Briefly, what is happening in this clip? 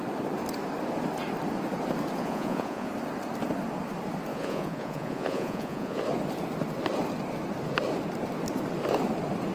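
Penny board's small polyurethane wheels rolling over an asphalt path at cruising speed: a steady, rough rumble with scattered clicks.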